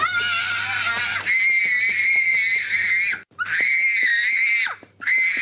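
A young child screaming in a tantrum: long, high-pitched screams one after another, broken by short breaths about three and four and a half seconds in.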